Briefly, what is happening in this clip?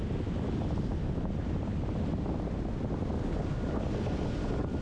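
Strong wind buffeting the microphone, a steady low rumble, over choppy lake water splashing against a concrete shoreline.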